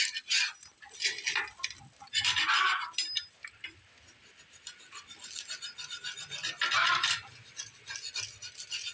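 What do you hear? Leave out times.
Stainless steel plates and a steel tumbler clinking and scraping on and off, with food being picked up by hand from a steel plate.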